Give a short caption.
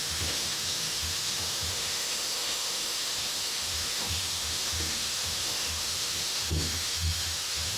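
A kitchen knife clicking now and then against a plate while ingredients are cut by hand into it, a few separate knocks over a steady background hiss.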